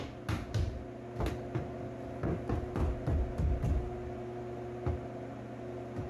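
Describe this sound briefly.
Car door trim panel being fitted onto the door.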